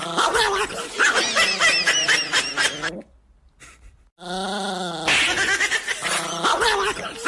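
A dog growling and snarling with a wavering pitch. It breaks off about three seconds in, and after a second's pause the same growling starts again.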